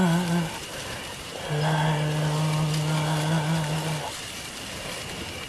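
A low voice humming: a short, slightly wavering note, then one long steady note held for about two and a half seconds.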